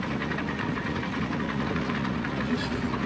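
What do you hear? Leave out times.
Heavy diesel engines of a Bell B40D articulated dump truck and a Caterpillar 345C L tracked excavator running steadily.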